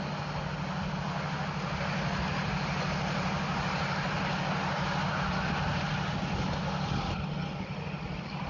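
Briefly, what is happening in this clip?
Ride-on 1/8-scale miniature train running on 7.5-inch gauge track, heard from a passenger car.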